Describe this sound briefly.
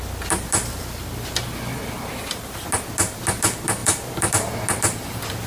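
Push buttons on a Miele G5500 SCI dishwasher's control panel clicking as they are pressed and released, often in quick pairs and clusters, to step through wash programmes and the delay-start setting.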